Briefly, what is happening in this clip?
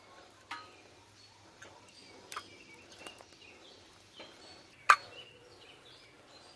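Steel tongs clinking against a kettle grill's wire cooking grate as chicken wings are turned over one by one: a handful of sharp, scattered clinks.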